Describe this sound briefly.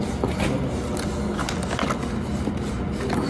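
Hand work inside a large three-phase motor stator: copper winding coils and slot insulation paper being handled, with sparse light clicks and rustling.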